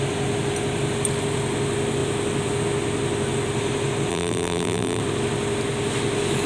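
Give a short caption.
Steel hand tools clinking against the metal housing of a truck PTO unit being taken apart.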